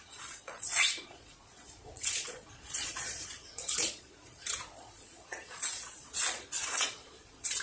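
Close, wet mouth sounds of sucking and licking a sour candy lollipop: a string of irregular short smacks and slurps.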